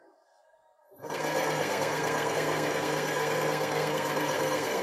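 Hydraulic press pump motor starting about half a second in and running steadily with a low hum and hiss. A single sharp click comes just before it.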